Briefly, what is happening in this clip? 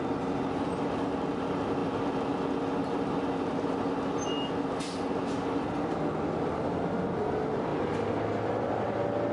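Interior of a 2002 Orion V transit bus under way.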